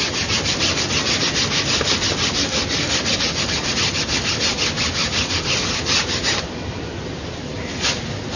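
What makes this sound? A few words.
rubbing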